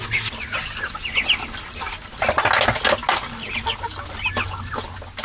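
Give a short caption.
A flock of young ducks calling and chattering as they crowd around and feed on wet mash. A few sharp knocks come through.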